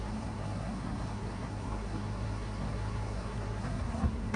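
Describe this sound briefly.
Heavy diesel engine of earthmoving machinery running steadily.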